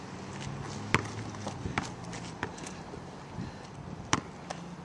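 Basketball bouncing and striking on an outdoor asphalt court: a handful of sharp, separate slaps spaced about a second apart, the loudest about four seconds in.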